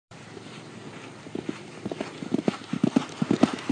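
Hoofbeats of two ridden horses galloping over grass, a quick uneven rhythm of dull thuds that grows steadily louder as they approach.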